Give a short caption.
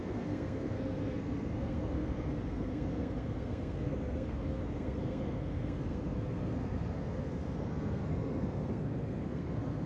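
Car wash dryer blowers running, a loud steady rush of air heard from inside the car.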